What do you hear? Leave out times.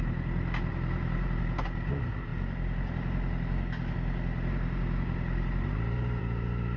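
Sport motorcycle engine heard close up from the bike itself, running at low revs as it rolls slowly.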